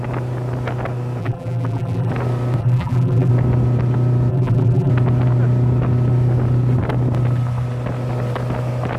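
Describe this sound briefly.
Four Winns 180 Horizon speedboat running at a cruise speed of about 29 mph: a steady engine drone under the rush of the wake and spray, with wind buffeting the microphone.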